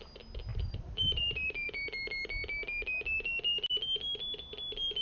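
Terrier locator receiver sounding a rapid, even series of beeps. Their pitch steps down and then climbs back up as the receiver is moved relative to the dog's collar transmitter. A higher tone means it is closer to the transmitter, a lower tone farther away.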